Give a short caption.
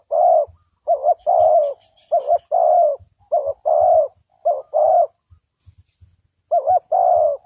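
Spotted dove cooing.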